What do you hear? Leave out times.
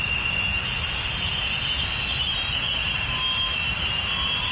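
Freight train passing at a distance.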